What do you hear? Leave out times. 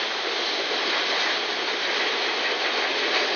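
Freight train rolling away with the EF210 electric banking locomotive pushing at its tail.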